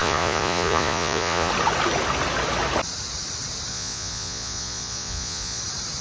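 Steady rush of flowing river water with faint high calls, cutting off abruptly about two and a half seconds in to a quieter, high, even hiss of crickets and other night insects.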